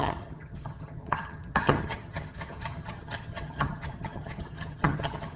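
Chef's knife rapidly chopping diced onion on a wooden cutting board: sharp knocks of the blade on the board, a quick run of about six a second in the middle with a few louder single strikes.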